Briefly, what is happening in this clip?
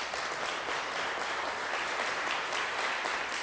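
Audience applauding, breaking out all at once and continuing steadily.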